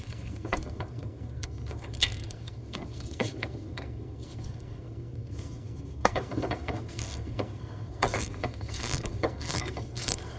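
Ratchet with a 19 mm socket unscrewing a coolant temperature sensor from an engine block. A few scattered clicks and taps come first, then from about six seconds in the ratchet pawl clicks in a quick, steady run as the sensor is backed out.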